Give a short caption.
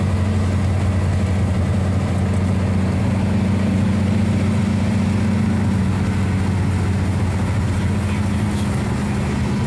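Air-cooled VW Type 4 flat-four engine of a 1964 split-window bus running steadily under way, heard from inside the cab together with road noise.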